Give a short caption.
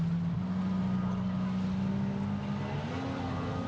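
Jet ski engine running at speed, its pitch stepping up and down several times as the rider works the throttle through turns, over the rush of water spray from the wake.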